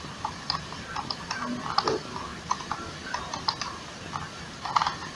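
Light, irregular clicking at a computer, a few clicks a second, from mouse or keyboard use.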